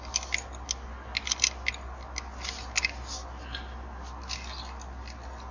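Scattered faint clicks and taps of a diecast toy ambulance being handled and turned over in the fingers.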